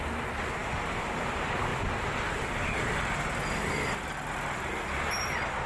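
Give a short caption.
Heavy rain and strong wind of a convective storm, a dense steady wash of noise.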